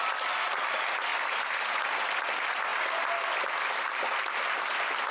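Theatre audience applauding steadily, a dense mass of clapping hands.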